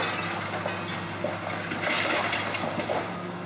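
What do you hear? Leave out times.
Diesel engine of a high-reach demolition excavator running steadily.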